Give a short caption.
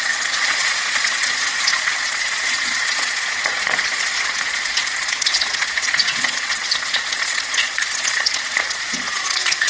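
Besan-coated chicken pakora pieces deep-frying in hot ghee: a steady sizzle thick with small crackling pops.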